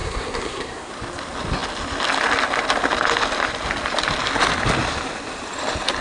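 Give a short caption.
E-bike riding over a rough sandy gravel trail.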